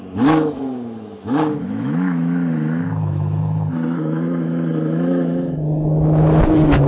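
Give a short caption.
Ford GT's twin-turbo 3.5-litre V6 revving hard while the car slides through snow, its pitch climbing and falling again and again as the throttle is worked.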